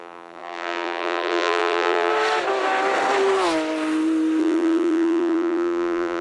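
Rally car engine approaching under power, its pitch climbing steadily as it nears. It passes close by with a sharp drop in pitch about three and a half seconds in, then runs away at a steady pitch, fading near the end.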